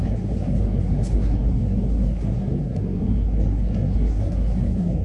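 Steady low drone of a boat's engine under the rush of water churning and foaming along the moving hull.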